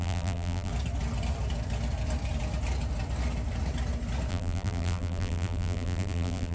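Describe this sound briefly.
347 cubic-inch stroker small-block Ford V8 with a hydraulic roller cam and Holley Super Sniper fuel injection, warmed up and idling steadily on a run stand, with no revving.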